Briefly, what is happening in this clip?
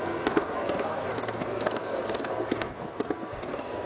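Ride-on miniature railway train rolling along its track, a dense, continuous clatter and rattle of wheels on small-gauge rails, heard from aboard.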